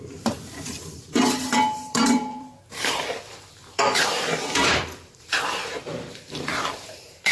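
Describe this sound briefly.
A steel bowl knocking against the rim of a steel kadai several times.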